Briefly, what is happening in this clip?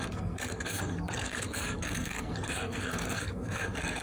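Scissors cutting through a sheet of crayon-coloured paper: a steady run of irregular snips, with the paper rustling as it is handled.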